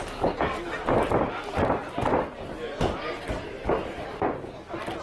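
Voices from the crowd and corners shouting in short bursts during a grappling match, mixed with scattered thuds and knocks as the grapplers work against the cage and go down to the mat.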